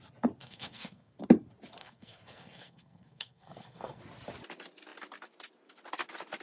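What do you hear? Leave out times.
Scattered light clicks, taps and scrapes of wooden lamp parts being handled and fitted together: a disc cover pressed into the turned walnut base.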